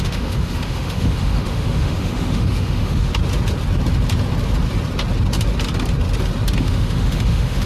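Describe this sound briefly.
Hailstones and heavy rain pelting a car's body and windshield: a dense steady hiss with many sharp ticks of impacts, over a low rumble.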